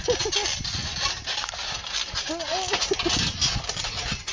The Trampolin. Brandenburg, Kloster Lehnin
The trampolin, the pheromone slingshot.
Kloster Lehnin, Germany, 20 June 2010